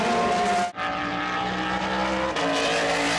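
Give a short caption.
Race car engines running on the circuit, several engine notes rising and falling in pitch.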